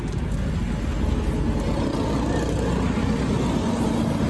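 Gas torch flame burning steadily against a car's exhaust pipe, a loud low rumble that does not change, as the pipe is heated to cut off the silencer.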